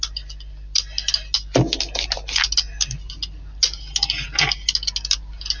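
Paint brayer rolled back and forth over wet acrylic paint on a gel printing plate, giving irregular clicks and ticks, with one louder knock a little over one and a half seconds in. The roller is taking excess white paint off the plate.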